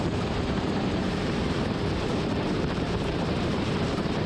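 Military combat boat speeding across open water: a loud, steady rush of engine noise, spray and wind, without a break, that cuts off abruptly at the end.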